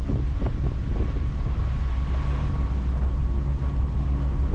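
Wind buffeting the microphone over a sailboat's engine running steadily under way: a low, even hum with a faint steady whine above it.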